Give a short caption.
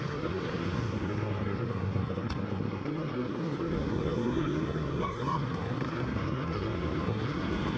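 Steady motorcycle riding noise in city traffic: engine, wind and road noise, with surrounding cars and jeepneys.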